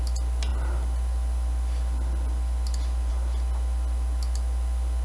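A few faint, scattered clicks of a computer mouse and keyboard over a steady low hum.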